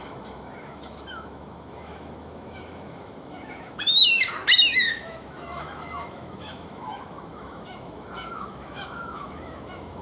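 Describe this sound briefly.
Carnaby's black cockatoos calling at a nest hollow.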